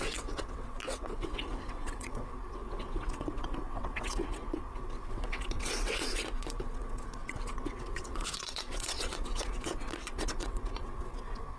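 Close-miked crunching and chewing as a person bites into pieces of crab in chilli sauce, the shell cracking in sharp clicks throughout. There are louder, longer bursts of crunching about five and a half and eight and a half seconds in.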